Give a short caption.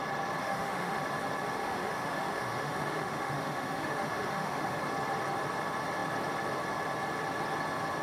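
Metal lathe running under power with a steady gear whine of several tones while a carbide insert tool takes a light skim cut along a 360 brass rod.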